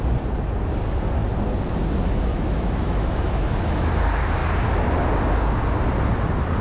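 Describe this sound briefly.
A car driving at steady speed.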